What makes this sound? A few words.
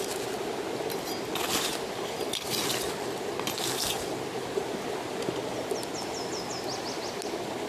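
outdoor ambience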